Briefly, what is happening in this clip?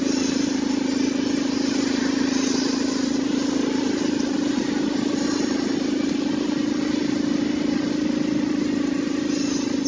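A motor running steadily, its low drone holding one pitch without change.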